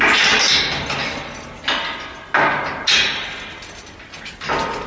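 Wire-mesh metal storage-cage door rattling and clanking as its lock is worked, in about five sharp jolts that each ring out briefly.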